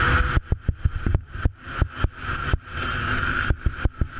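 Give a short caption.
Motocross dirt bike engine revving up hard through the gears, its pitch climbing again and again, heard from the rider's own helmet camera. In places the sound breaks up into short choppy gaps.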